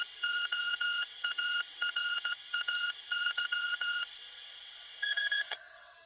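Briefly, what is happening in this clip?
Signal from a repeater about 200 km away, heard through a handheld VHF FM transceiver's speaker: over a steady hiss, a string of long and short beeps at one pitch.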